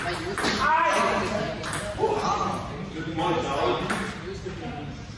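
Table tennis ball clicking off paddles and the table in a short exchange, with a loud voice call about half a second in and voices through the rest, echoing in a large hall.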